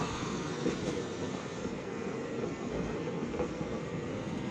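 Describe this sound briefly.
Stainless-steel passenger coaches of a train rolling past, with a steady rumble and clatter of wheels on the rails.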